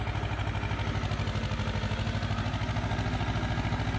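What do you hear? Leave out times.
Tractor engine running steadily as it pulls a cultivator through a flooded rice field, churning it into mud before transplanting.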